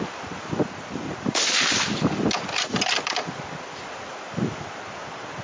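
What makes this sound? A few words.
rifle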